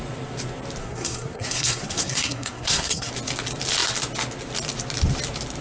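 Foil trading-card pack wrapper crinkling and tearing as it is ripped open by hand, with sharp crackles about two and a half and three and a half seconds in and a low thump near the end.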